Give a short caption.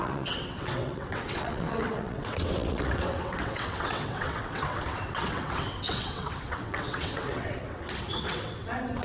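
Table tennis rallies: the ping-pong ball clicking off paddles and table in quick back-and-forth exchanges, over a steady murmur of voices in a large hall.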